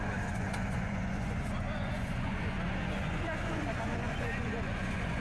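Engine of a Volvo BV 202 tracked carrier running steadily under load as it crawls through deep mud, a constant low drone.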